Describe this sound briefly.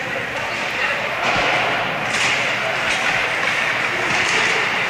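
Hockey rink ambience during a stoppage in play: distant players' voices and calls echoing in the arena, with scattered light clicks of sticks and skates on the ice.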